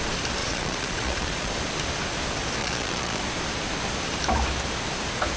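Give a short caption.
Steady rushing wind noise on the microphone with low buffeting thumps and a few faint clicks.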